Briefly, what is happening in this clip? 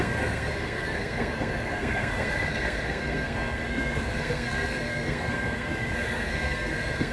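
Indian Pacific passenger train's stainless steel carriages rolling past close by.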